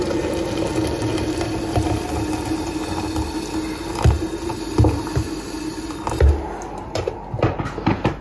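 Hot water poured from a kettle into a glass French press of coffee grounds, a steady filling sound that stops about six seconds in. Several light knocks and clicks follow near the end.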